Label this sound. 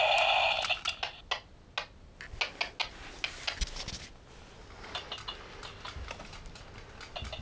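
animal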